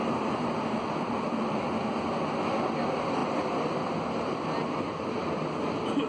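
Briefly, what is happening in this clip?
Concarril NS-88 rubber-tyred metro train running at speed, heard from inside the car: a steady rushing ride noise with a low steady hum underneath.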